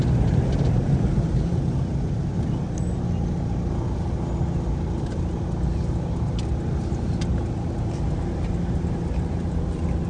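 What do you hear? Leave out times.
Car engine and road noise heard from inside the cabin of a car crawling in slow traffic: a steady low rumble, with a few faint ticks.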